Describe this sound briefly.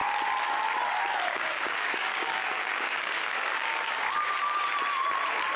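Theatre audience applauding steadily after a dance performance, with shrill held whistles from the crowd over the clapping.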